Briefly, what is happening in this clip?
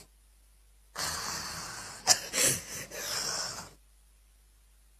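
A woman weeping into a handheld microphone: a run of uneven, gasping breaths.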